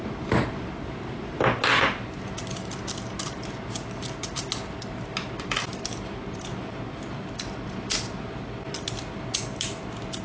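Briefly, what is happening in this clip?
Sharp clicks and taps of AA batteries being fitted into a Tamiya Mini 4WD chassis and the chassis being closed.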